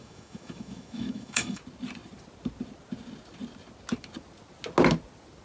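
Handling sounds of wooden craft pieces on a plywood worktable: scattered light taps and clicks, a sharp click about a second in, and a louder knock about four and a half seconds in as a hot glue gun is set down on the table.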